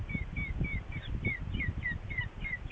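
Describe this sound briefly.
Raptor nestlings begging while an adult feeds them at the nest.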